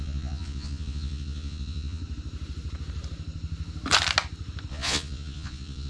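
A steady, rapidly pulsing low rumble like a small engine running, with two sharp clacks about four and five seconds in.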